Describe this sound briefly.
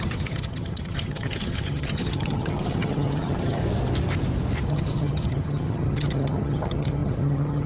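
Outdoor street ambience: a steady low rumble of traffic with scattered clicks and rustles.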